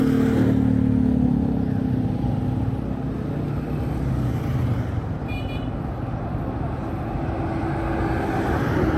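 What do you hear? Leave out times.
Busy street traffic: vehicle engines swelling and fading as they pass, with several short horn toots.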